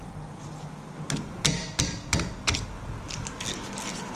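Hand ratchet clicking in short irregular runs, with sharp metal taps, as a 12 mm bolt on a Honda Civic front brake caliper is loosened. The clicks start about a second in.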